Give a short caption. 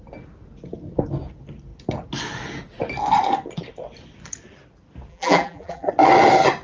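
Sucking drinks through plastic straws from glass tumblers: soft sips and small clinks of glass.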